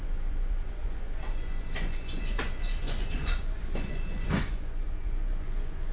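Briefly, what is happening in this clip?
A double-decker bus running, heard from on board: a steady low drone of engine and road noise.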